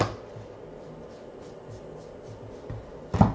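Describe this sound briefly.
Stack of baseball trading cards flipped through by hand: faint flicks of card stock.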